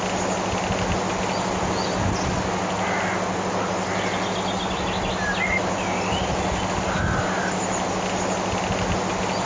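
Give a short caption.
Looped nature ambience: scattered bird calls and chirps over a steady hiss and a low steady hum.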